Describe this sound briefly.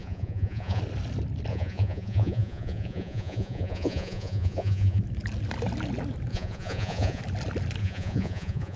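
Water splashing and sloshing as a hooked fish thrashes at the surface close to the boat, in short scattered bursts over a steady low rumble.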